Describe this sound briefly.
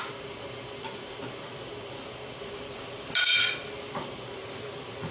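Kitchen clatter of metal pans and utensils being handled.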